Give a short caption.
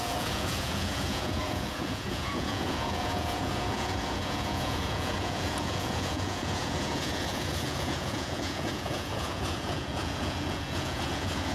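Coal hopper cars of a freight train rolling past close by: a loud, steady rumble with the clickety-clack of wheels over the rail joints.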